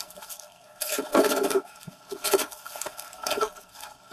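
A few sharp metal clanks and knocks from handling a bare BMW N52 cylinder head on wooden blocks, the loudest about a second in, with lighter clicks between.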